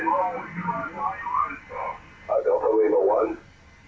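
Single-sideband voice received on the 20-metre amateur band through an Icom IC-7851 transceiver in upper sideband: thin, band-limited speech with no low bass, its loudest stretch about two and a half seconds in.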